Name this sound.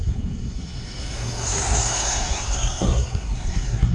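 model jet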